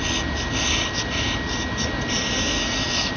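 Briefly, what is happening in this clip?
Pencil drawing on paper.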